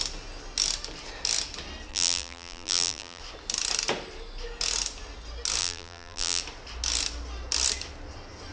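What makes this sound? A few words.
ratchet wrench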